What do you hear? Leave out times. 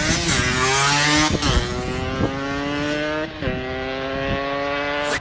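Yamaha DT125X 125 cc two-stroke single with a full Arrow exhaust, de-restricted, revving hard close by. After a quieter stretch it accelerates away through the gears, its pitch climbing and dropping back at each of several gear changes.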